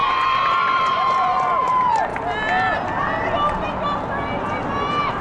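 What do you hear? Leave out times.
Young women's voices shouting and cheering in long, high held calls, with short sharp clicks scattered through.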